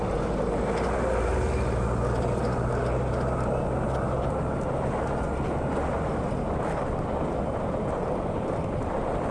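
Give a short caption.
Steady rushing wind and road noise from riding a mountain bike along a road.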